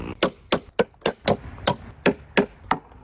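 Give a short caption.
Wooden mallet knocking a glued tenon into its mortise in a timber frame.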